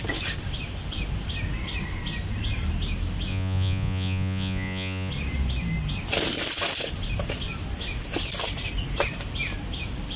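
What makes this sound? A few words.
junglefowl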